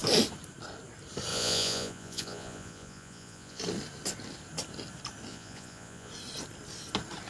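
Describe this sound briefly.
Close-miked eating of pani puri: chewing and crunching of the crisp hollow puri shells.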